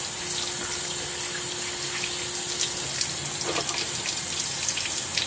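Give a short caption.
Kitchen tap running steadily into a sink while a scour pad scrubs a crab's shell and legs under the stream, with small scratchy clicks and a couple of knocks.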